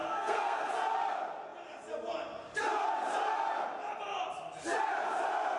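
Platoon of Marine recruits shouting in unison: three loud, drawn-out group shouts about two and a half seconds apart.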